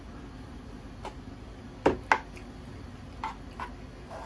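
Wooden spoon scraping and clicking against a bowl while scooping up curry and rice. Several short clicks, the two loudest close together about one and a half seconds in.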